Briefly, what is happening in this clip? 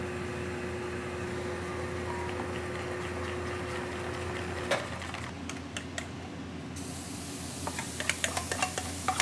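Crepe-making sounds: a wire whisk working in a stainless steel bowl, and crepe batter sizzling on a hot griddle as it is poured and spread with a wooden spreader.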